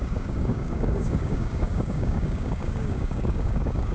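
A moving road vehicle's engine and road noise, a steady low rumble, with wind buffeting the microphone.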